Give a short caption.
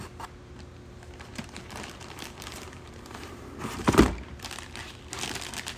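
A cardboard shipping box being opened and unpacked by hand: packing tape tearing, flaps and smaller boxes knocking and scraping, and plastic packaging crinkling.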